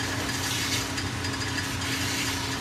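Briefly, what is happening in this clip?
A motor-driven sanding machine running with a steady hum while leather is pressed against it, giving an uneven grinding rasp as the sole leather is shaped.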